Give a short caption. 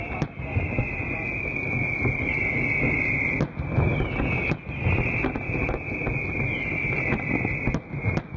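Fireworks display: sharp bangs and crackle of bursting aerial shells.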